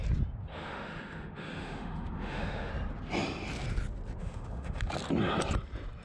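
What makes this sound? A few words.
breathing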